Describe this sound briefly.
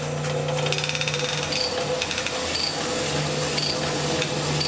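Cylinder hone running with coarse roughing stones in the ductile-iron sleeved bore of a Subaru EJ257 block, under a torque plate and flooded with honing oil.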